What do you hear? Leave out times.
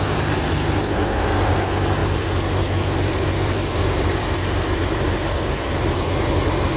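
Van's RV-4 light aircraft's piston engine and propeller running steadily in flight, a constant low drone heard from inside the cockpit.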